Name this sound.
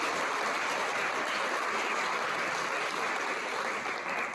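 audience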